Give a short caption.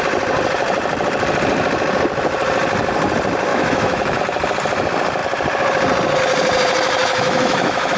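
Boat engine running steadily, with a rapid even chugging pulse and a pitch that drifts slightly now and then.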